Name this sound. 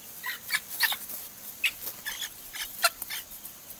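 chicken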